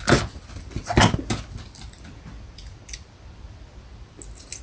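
Two sharp clicks, about a third of a second and just over a second in, then faint mouth sounds of someone eating rice noodles.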